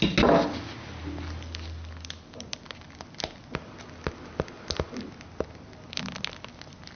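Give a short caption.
Serrated blade of a cake leveler sawing back and forth through a chocolate sponge cake layer against a wooden board, in two bursts of quick strokes.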